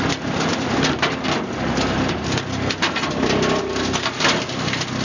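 John Deere 2038R compact tractor's three-cylinder diesel running under load while a Rhino Twister TW25 rotary cutter shreds saplings and dry deadfall. A dense run of crackling and snapping from debris being cut and thrown rides over a steady engine hum.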